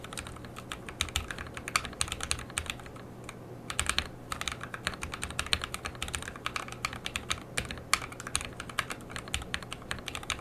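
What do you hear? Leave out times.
Typing on a Trashman Coriander custom mechanical keyboard built with a Ketch PCB, POM plate, lubed and filmed switches and Signature Plastics SA keycaps.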